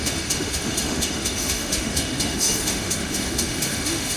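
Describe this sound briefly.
Loaded coal hopper cars of a freight train rolling past a grade crossing: a steady heavy rumble of steel wheels on rail with clickety-clack over the joints.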